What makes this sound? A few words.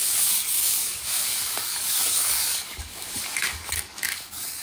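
dog eating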